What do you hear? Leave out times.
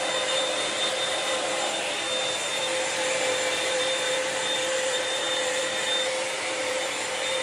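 Revlon One-Step hair dryer and volumizer brush blowing steadily, a loud rush of air with a high motor whine.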